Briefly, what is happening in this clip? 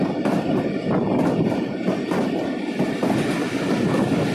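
Moving passenger train heard from inside a coach at an open window: a steady rumble of wheels running on the track.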